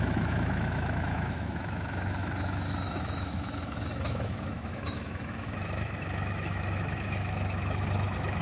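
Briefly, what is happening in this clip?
Powertrac Euro 50 tractor's three-cylinder diesel engine running steadily under load while it pulls a rotavator through the soil.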